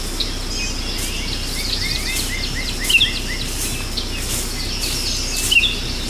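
Bushland ambience: birds calling with short chirps over a steady background hiss, including a quick run of about six falling notes a little under two seconds in and a few sharp, louder chirps later on.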